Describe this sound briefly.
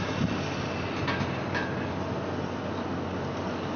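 Hydraulic trench cutter (hydrofraise) running on test with its hydraulically driven cutting wheels turning: a steady machinery drone.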